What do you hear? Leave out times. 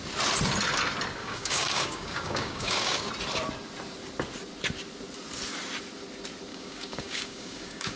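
Scattered handling knocks and clicks.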